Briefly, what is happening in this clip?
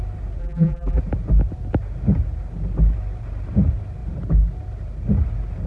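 Rain on a car's windshield and roof, heard from inside the car.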